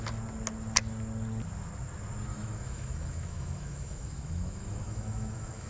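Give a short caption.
Steady high-pitched chorus of crickets or similar insects, over a low rumble.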